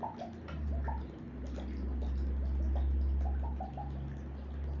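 Thick blended green aguachile sauce (lime juice, chiles and cucumber) pouring from a blender cup onto raw shrimp in a glass bowl, with small glugs, drips and ticks over a steady low rumble.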